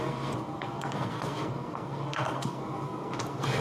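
Metal lid of a can of contact cement being pried open with a flat tool: a handful of scattered light metallic clicks and scrapes, one of the louder ones near the end.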